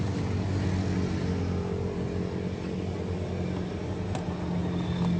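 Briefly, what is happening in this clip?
A steady low engine hum, as of a motor vehicle running close by, with a couple of faint light clinks.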